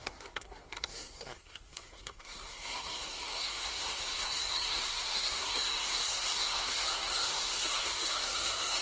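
Hand-cranked spiralizer cutting a beetroot into spaghetti-like strands: a few light clicks at first, then a steady shredding hiss from about two seconds in as the crank is turned.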